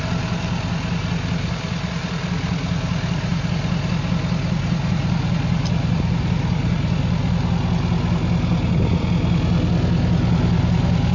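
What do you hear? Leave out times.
Ford 6.7L Power Stroke V8 turbodiesel of a 2014 F-350 idling steadily, heard from outside the truck.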